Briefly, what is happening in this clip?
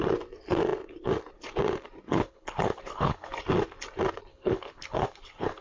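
Crunching and chewing of frozen purple ice chunks bitten off one after another, a dense run of sharp crunches broken by two short pauses.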